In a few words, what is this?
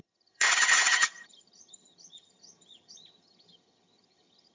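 bird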